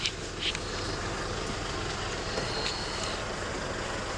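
Vehicle engine running steadily with a low hum, with a few brief clicks or rattles near the start and again about two and a half seconds in.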